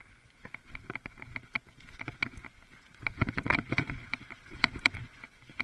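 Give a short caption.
Mountain bike clattering and rattling as it rides fast down a rough dirt forest trail, with irregular bursts of knocks and jolts over a low rumble of tyres on dirt.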